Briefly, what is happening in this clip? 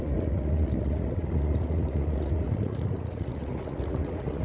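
Steady engine drone and road noise from a moving vehicle, with wind on the microphone.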